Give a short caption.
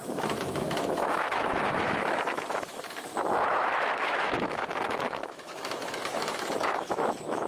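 Air rushing over the microphone of a camera riding on a swinging boat ride, a noisy rush that swells and fades in waves as the boat swings back and forth.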